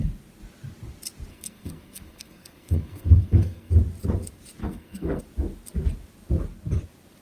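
A knife scraping the seeds out of a halved rose hip: faint light ticks at first, then from about three seconds in a run of irregular dull thumps, two or three a second, as the knife and hand work against the wooden table.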